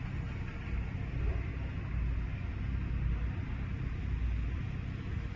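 Automatic paper pulp egg tray production line running: a steady low mechanical rumble under a constant hissing noise.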